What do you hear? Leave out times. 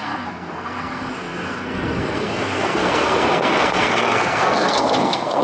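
A 2018 Ford Expedition's twin-turbo V6 and tyres driving fast on a gravel dirt trail, getting louder as it approaches.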